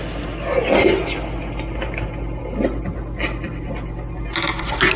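Eating sounds: chewing, with scattered light clicks and scrapes of chopsticks against plastic takeout containers, about half a dozen, the sharpest a little after four and a half seconds in.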